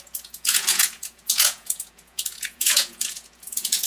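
A plastic snack bag being torn open and crinkled by hand: a series of short, irregular crackling rustles.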